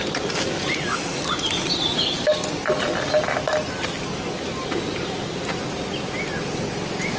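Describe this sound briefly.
Outdoor background.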